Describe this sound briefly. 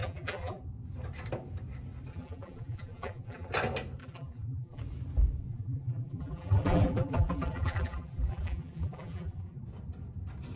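1970 Coronado (Lasko) 3713 20-inch box fan.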